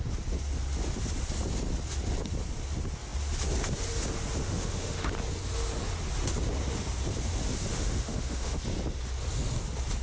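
Strong wind buffeting the microphone on a small open boat running through rough, choppy sea, with waves and spray washing against the hull.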